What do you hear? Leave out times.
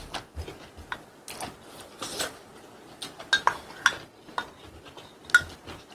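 Spoon and chopsticks clicking and scraping against small ceramic rice bowls, with the mouth sounds of chewing and slurping food.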